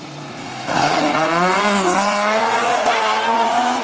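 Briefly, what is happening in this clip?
Rally car passing close at speed.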